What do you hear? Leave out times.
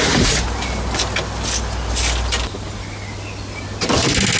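Handling noises of a person getting into a car's driver's seat.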